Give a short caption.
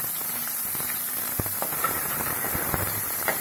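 Mustard and cumin seeds crackling and popping in hot oil in a steel kadai, the tempering stage.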